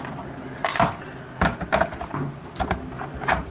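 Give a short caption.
Small crosshead screwdriver undoing the screws of a laptop's plastic RAM door: irregular light clicks and taps of the tip against the screw heads and the casing.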